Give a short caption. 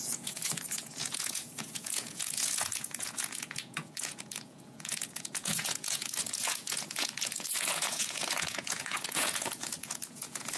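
A Pokémon card booster pack's crinkly wrapper being handled and torn open by hand.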